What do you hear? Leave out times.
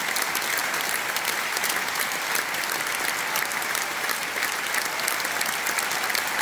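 Large arena audience applauding: thousands of people clapping in a steady, dense wash.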